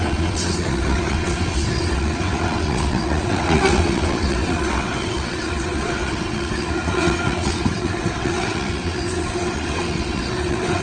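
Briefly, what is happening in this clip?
Covered hopper cars of a BNSF freight grain train rolling past, steel wheels clattering over the rail joints, with a steady whining tone underneath.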